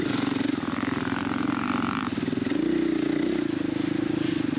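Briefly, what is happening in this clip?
KTM 500 EXC-F single-cylinder four-stroke enduro motorcycle engine running under load while being ridden, its note rising and falling continuously with the throttle.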